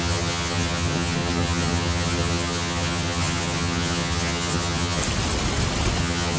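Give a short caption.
Steady rain falling and splashing on wet ground.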